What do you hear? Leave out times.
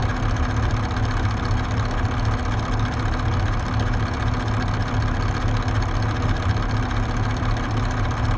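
The Detroit Diesel Series 40 straight-six diesel of a 2001 New Flyer D40LF transit bus idling steadily.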